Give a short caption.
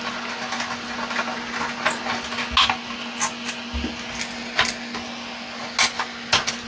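Light, irregular clicks and taps of a screwdriver and fingers working on the metal chassis and plastic parts of an opened 1980s Hinari DP1 CD player, a few louder knocks among them, over a faint steady low hum.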